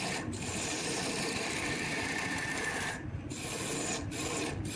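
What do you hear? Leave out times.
Hand-held turning tool cutting a large spinning wood blank on a lathe: a continuous rough shaving and scraping of steel on wood as chips are thrown off, broken by a few brief gaps.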